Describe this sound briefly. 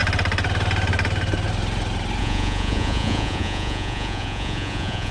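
Honda SP 125's 124 cc single-cylinder engine running steadily in low gear as the motorcycle rolls slowly over a rough dirt track.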